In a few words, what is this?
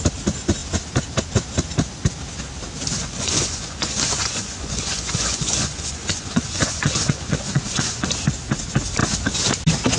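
digging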